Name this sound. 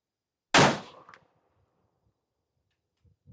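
rifle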